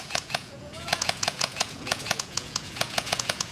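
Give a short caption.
Airsoft electric rifles (AEGs) firing in fast bursts, a rapid rattle of sharp clicks. The firing thins to scattered shots for a while.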